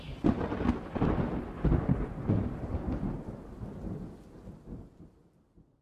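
Thunderstorm: heavy rain with rolling thunder and several sharp cracks in the first half, fading out to silence over the last two seconds.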